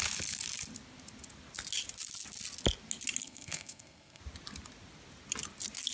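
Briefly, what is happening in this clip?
Strings of polished stone beads clicking and rattling against each other as they are handled, in four clattering bursts with a few single clicks between.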